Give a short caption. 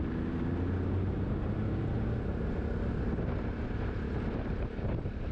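Vespa scooter engine running while riding through city traffic, heard under heavy wind buffeting on the microphone.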